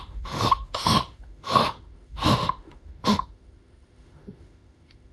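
A person making six short, raspy, cough-like choking sounds, about one every two-thirds of a second, stopping about three seconds in.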